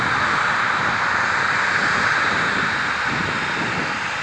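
Boeing 737-900ER's CFM56-7B jet engines running at low thrust as the airliner rolls along the runway after landing: a steady rushing hiss with a low rumble, mixed with some wind on the microphone.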